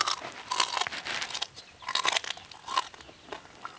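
A rhino beetle being bitten and chewed raw by a person, its hard shell giving crackly crunches in several bursts with short pauses, the last about three seconds in. Very crunchy.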